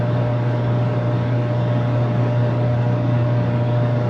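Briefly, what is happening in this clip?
Steady electrical machinery hum from radar equipment.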